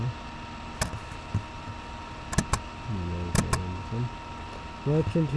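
A few sharp, dry clicks: one about half a second in, then two quick pairs around the middle, between snatches of a man's voice.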